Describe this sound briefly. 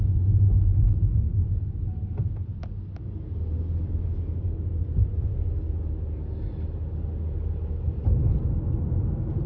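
Car road noise heard from inside the cabin.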